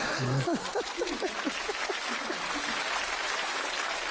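Studio audience applauding and laughing in response to a stand-up punchline. Short bursts of laughter and voices come through in the first two seconds, and the applause slowly dies down near the end.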